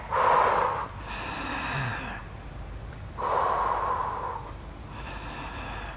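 A woman's audible, paced breathing through the mouth during a Pilates side-plank exercise: four breaths in turn louder and softer, the breathing cued with each movement.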